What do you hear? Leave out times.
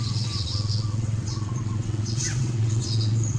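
Baya weavers chirping and chattering in many short high notes and quick twittering runs.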